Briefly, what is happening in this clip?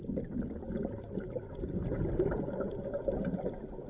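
Scuba diver breathing through a regulator, heard underwater.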